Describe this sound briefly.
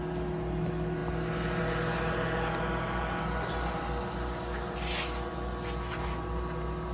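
Snap-on YA5550 plasma arc cutter switched on and idling, not yet cutting: a steady electrical hum with a faint whirring haze.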